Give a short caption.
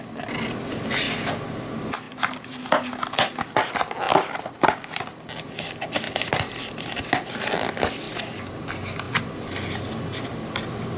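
Stiff printed cardstock being folded and its tabs pushed into slots by hand.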